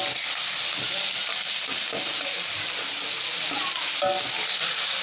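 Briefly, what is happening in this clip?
A metal spatula scraping and clinking against a wok, in irregular strokes, some ringing briefly, as scrambled eggs and sausage are stirred. Under it runs a steady sizzle of the food frying in oil.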